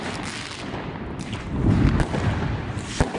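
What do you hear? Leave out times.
Fireworks going off without pause: a dense run of bangs, pops and crackling from aerial shells and firecrackers.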